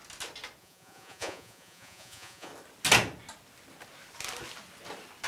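A handful of separate knocks and thumps, the loudest nearly three seconds in.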